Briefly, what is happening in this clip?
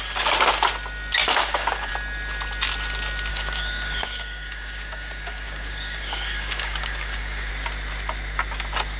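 Cut bamboo poles knocking and clattering against each other as they are gathered into a bundle, in two clusters of sharp knocks with a single click between them, over a steady high-pitched hum.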